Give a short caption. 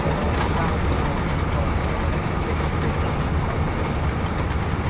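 Interior of a 2002 MCI D4000 coach underway: the Detroit Diesel Series 60 engine running steadily under road and tyre noise.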